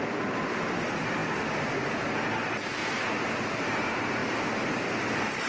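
Steady noisy din of a large locomotive repair shop, with a few brief higher hisses about three seconds in and again near the end.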